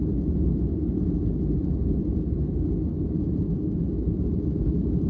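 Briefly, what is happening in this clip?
Steady, loud cabin rumble of an airliner's jet engines at takeoff power, heard from a window seat as the plane leaves the runway and climbs out.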